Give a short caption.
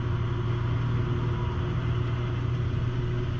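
Votec V252's piston engine and propeller droning steadily, heard from inside the cockpit, the deep note swelling briefly a few times as the aircraft manoeuvres.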